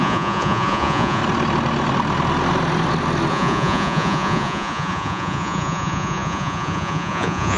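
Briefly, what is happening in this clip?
JCB backhoe loader's diesel engine running as the machine works its front loader bucket.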